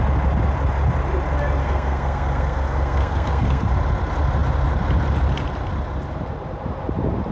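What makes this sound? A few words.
diesel train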